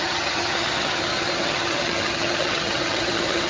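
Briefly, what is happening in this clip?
A motor-driven machine running steadily: a continuous rushing noise with a steady hum under it.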